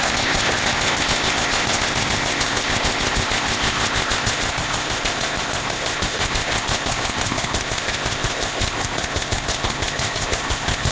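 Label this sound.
rifle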